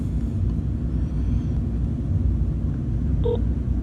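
iPhone call on speakerphone connecting: a steady low rumble with a short beep about three and a half seconds in.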